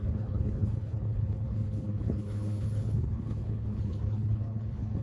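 An engine running steadily, a low hum that holds one even pitch.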